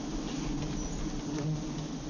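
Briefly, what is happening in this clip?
Swarm of bees buzzing steadily around an open honeycomb being cut.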